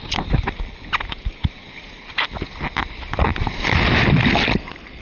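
Water splashing and sloshing around a handheld waterproof action camera, with sharp knocks from handling the camera case. About three and a half seconds in, a loud rushing splash lasts nearly a second as the camera is swept down into the water.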